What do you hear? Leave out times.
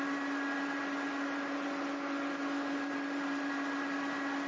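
Vertical ring rolling machine running steadily as it rolls a red-hot ring: a constant loud machine hum with a fainter high whine above it.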